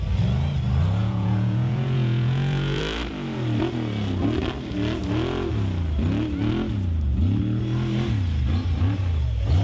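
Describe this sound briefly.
Formula Offroad hill-climb buggy's engine revving hard, its pitch rising and falling again and again as the throttle is worked.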